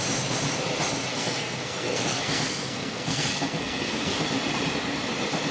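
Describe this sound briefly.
Container wagons of a freight train running past at speed, their wheels clattering over the rail joints in a fast, continuous run of clicks.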